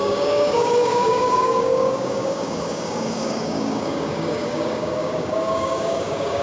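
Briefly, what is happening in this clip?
Great Northern electric multiple unit moving out along the platform, its traction motors whining in several tones whose pitch slowly rises as the train picks up speed, over the rumble of the wheels on the rails.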